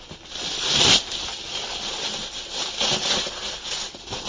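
Clear plastic sleeve crinkling and rustling in uneven bursts as it is handled around a belt's carrying case, loudest about a second in.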